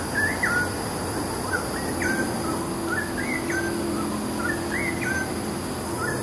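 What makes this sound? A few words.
animal calls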